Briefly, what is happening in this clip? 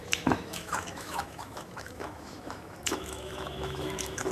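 Close-up eating sounds: irregular chewing, lip smacks and wet mouth clicks as spicy chicken is eaten off the bone by hand.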